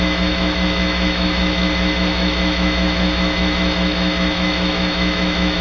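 Steady electrical mains hum on the sound system, made of several even tones held at one level with no other sound. It cuts out abruptly just before the end.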